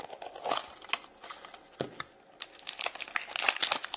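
A plastic toy blind-box cube being opened, with scattered clicks and taps, then a shiny orange wrapper crinkling densely in the fingers from about two and a half seconds in.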